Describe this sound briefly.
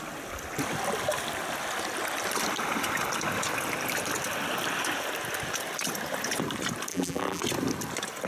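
Water splashing and trickling around a boat drifting down a river.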